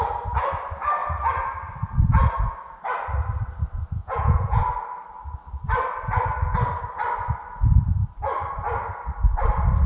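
Hunting dogs barking and baying in the distance during a driven boar hunt: a run of drawn-out calls, about one a second, over a low rumble on the microphone.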